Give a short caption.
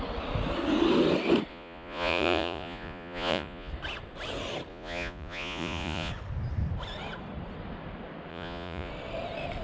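Corally Asuga 6S RC buggy's brushless motor whining in short throttle bursts.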